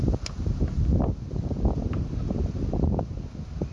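Wind buffeting the microphone in gusts, with a couple of sharp clicks about half a second in.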